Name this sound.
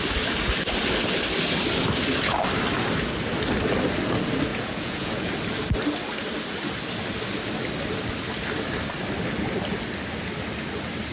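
stream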